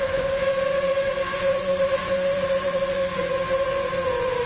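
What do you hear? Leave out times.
FPV quadcopter's electric motors and propellers whining steadily, as heard from its onboard camera.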